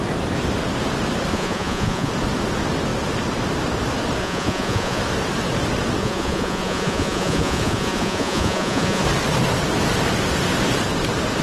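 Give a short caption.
Sea surf breaking continuously on a rocky shore, swelling and easing.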